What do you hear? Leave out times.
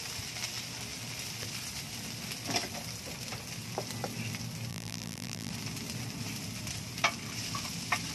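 Ginger, garlic and white onion sizzling steadily in hot oil in a metal frying pan, with a wooden spatula clicking and scraping against the pan now and then.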